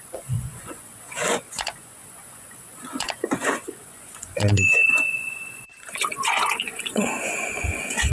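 Hands scraping and patting loose loamy soil over snail eggs, faint scattered scrapes and crumbles. About four and a half seconds in, a short chime rings once, and near the end a steady sound of stirred water comes in.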